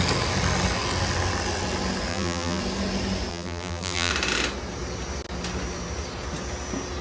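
HO scale model train, a diesel pulling coal hopper cars, rolling along the track in a low steady rumble with a faint motor hum. A brief hiss comes about four and a half seconds in.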